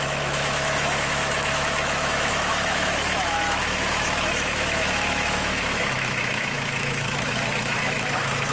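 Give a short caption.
ISEKI 5470 tractor's diesel engine running steadily at idle.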